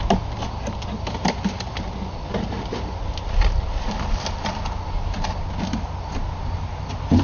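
Plastic bucket form being twisted and worked loose from a freshly poured foundry lining, giving scattered short creaks, scrapes and knocks over a steady low background rumble.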